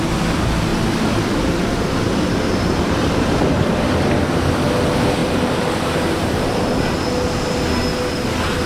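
Sea surf: waves breaking and washing up over a sandy beach, a steady, loud rush of water without pause.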